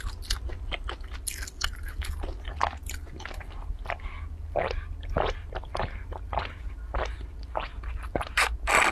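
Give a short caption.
Close-miked crunching and chewing of a crispy, sesame-coated fried snack: a dense, irregular run of sharp crackles and bites throughout.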